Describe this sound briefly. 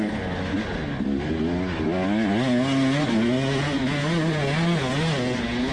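Dirt bike engine heard from the rider's helmet-mounted camera, revving up and down constantly as the throttle opens and closes.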